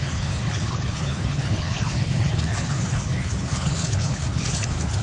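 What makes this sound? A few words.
wind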